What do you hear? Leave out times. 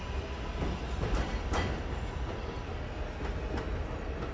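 An R188 subway train on the 7 line pulling out of the station. Its traction motors whine upward in pitch as it gets moving, a few wheel clacks over rail joints follow, and the train's rumble carries on as it draws away.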